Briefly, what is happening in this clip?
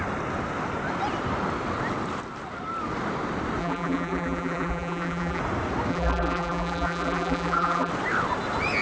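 Sea surf washing in over sand and rocks in a steady rushing wash.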